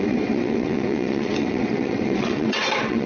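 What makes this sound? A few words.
forge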